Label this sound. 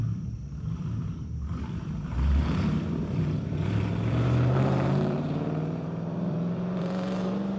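jet airliner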